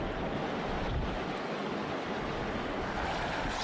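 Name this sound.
creek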